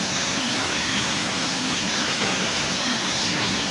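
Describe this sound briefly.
Steady wash of machine noise from a bottled-water production and carton-packing line, with conveyors and packing machines running.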